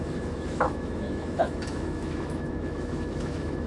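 Diesel passenger train running at speed, heard from inside the carriage: a steady rumble of engine and wheels on the rails. There are two brief squeaks, about one second and one and a half seconds in.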